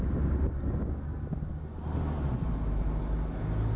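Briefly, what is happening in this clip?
Street traffic.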